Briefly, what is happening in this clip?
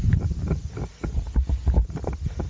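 A runner's footfalls at a steady pace, heard as rapid thuds over a low rumble from the body-carried 360 camera's microphone being jostled.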